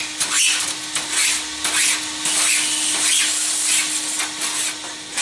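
Hand file rasping along the freshly snipped edge of a sheet-metal sidecar body panel, deburring it in repeated strokes about once or twice a second. A faint steady hum runs underneath and stops near the end.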